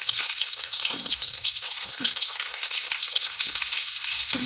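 Hot oil sizzling steadily as stuffed taro (arbi) rolls deep-fry in an iron kadhai.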